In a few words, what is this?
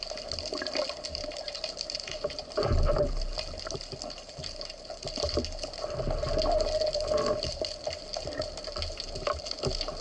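water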